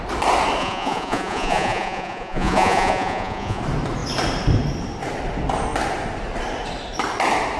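Squash rally: the ball repeatedly smacking off racket strings and the court walls, roughly one or two sharp hits a second, each ringing out in the echoing court. A brief high squeak sounds about halfway through.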